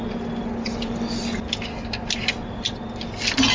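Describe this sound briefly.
Someone eating quietly.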